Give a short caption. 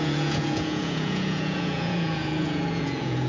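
Car engine running at low, light revs inside the cabin of a stripped-out autocross car as it rolls slowly. The pitch holds roughly level with small wobbles.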